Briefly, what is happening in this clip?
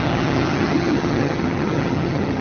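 Jet airliner passing low on approach to land.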